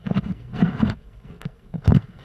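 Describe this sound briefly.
Two dogs play-fighting close to the microphone: irregular scuffling, knocks and snapping of jaws, in uneven clusters with gaps between.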